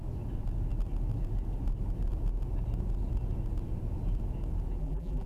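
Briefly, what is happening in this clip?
Steady low rumble of a car cruising at road speed, heard from inside the cabin: tyre, road and engine noise, with a few faint clicks.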